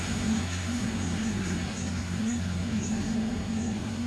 Amasia, Arménie - The small Amasia city soundscape
Sound of the center of Amasia, during a 20 minutes lunch break. Bird singing, old cars passing, some people at work.
Armenia, 12 September